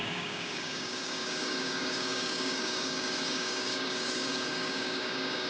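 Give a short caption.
Lathe running steadily with its cutting tool turning down a grey plastic cylinder, throwing off long stringy shavings.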